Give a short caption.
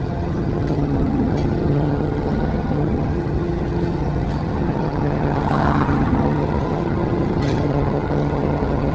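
Replacement engine of a 2007 ADL Enviro 400 double-decker bus, heard from inside on the upper deck. It pulls away and accelerates through the gears.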